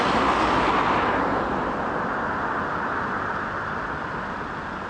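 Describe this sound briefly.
Road traffic.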